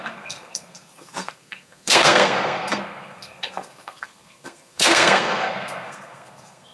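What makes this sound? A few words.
pistol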